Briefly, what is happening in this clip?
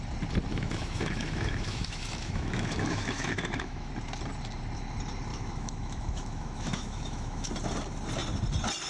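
Heil split-body rear-loading garbage truck running steadily at the curb, with scattered knocks and clatter as plastic trash cans are tipped into its hopper.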